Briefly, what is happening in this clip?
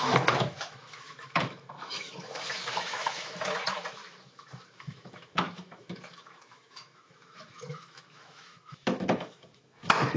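Plumbing work on PEX water lines.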